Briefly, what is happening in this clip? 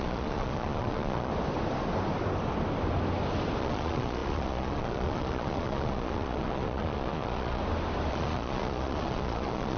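Sea surf breaking and washing up on a sandy beach.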